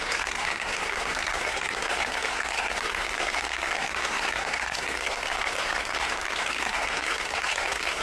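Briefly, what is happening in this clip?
Large audience applauding.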